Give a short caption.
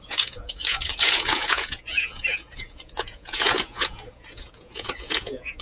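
A foil trading-card pack being torn open and its wrapper crinkled, in several rustling bursts with quieter handling of cards between.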